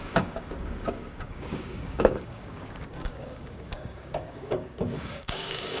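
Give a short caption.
Ridgid cordless drill/driver whirring in about four short runs, backing screws out of the wine cooler's sheet-metal back panel. Light clicks and taps come first.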